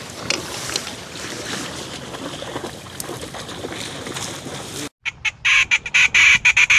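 A steady outdoor hiss of wind and marsh noise. After an abrupt break about four and a half seconds in, a duck call is blown loudly in a fast run of about twenty short quacking notes, several a second, to call in incoming ducks.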